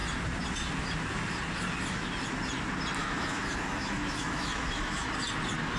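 Small birds chirping faintly, short high notes repeated and scattered throughout, over a low steady background hum, with one louder sharp sound near the end.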